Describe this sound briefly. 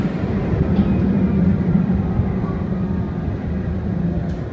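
Steady low mechanical hum and rumble of the Sky Cabin ride's machinery as the enclosed cabin rotates around its tower, with a few faint clicks.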